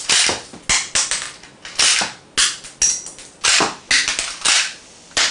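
Toy Glock 18 blowback pistol with plastic shell ejection firing a string of about a dozen sharp snaps, spaced unevenly from a few tenths of a second to about a second apart, each shot working the blowback action.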